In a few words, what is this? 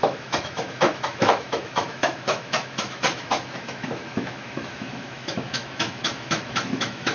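hand tool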